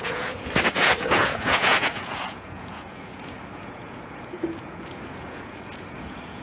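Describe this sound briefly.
Knocks and clicks as a control box is handled against a sheet-metal panel.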